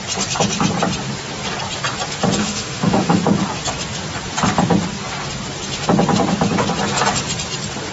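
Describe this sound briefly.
European goldfinch and Eurasian bullfinches pecking and scrabbling at sunflower seeds in a plastic feeder tray: irregular taps, scratches and seed rattles, some in quick clusters.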